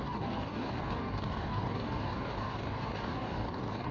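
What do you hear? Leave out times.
Racing kart engine running steadily on the track, heard up close from the kart itself, with other karts' engines running just ahead.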